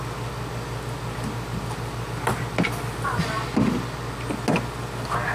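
Homemade jiggly slime poked and pressed with fingers, giving about six sharp clicking pops, as air pockets burst, at irregular intervals in the second half.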